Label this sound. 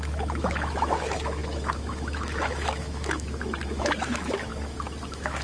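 kayak paddle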